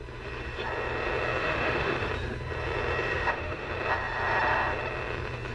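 Static hiss with a steady buzzing hum and a thin high whine from a GE 7-4545C clock radio's speaker as it is tuned across the AM band between stations. The interference is probably caused by a nearby fluorescent light.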